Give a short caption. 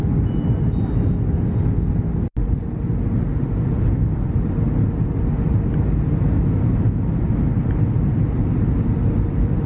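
Airliner cabin noise on descent: the steady roar of the jet engines and rushing air from a seat by the wing.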